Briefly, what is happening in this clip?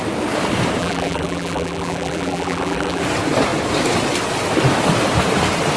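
Sea surf surging and splashing over barnacled shoreline rocks, a steady rushing wash that swells now and then.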